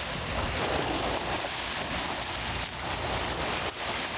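Small waves lapping and washing up onto a gravel and sand beach, a steady hiss of moving water.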